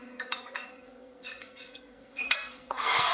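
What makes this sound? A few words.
spoon and plate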